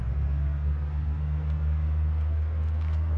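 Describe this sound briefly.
Low, steady rumble of a running vehicle engine over a constant hiss.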